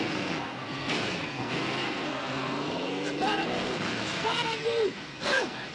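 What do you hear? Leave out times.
Motorcycle engines revving up and down over and over, with tyre skidding.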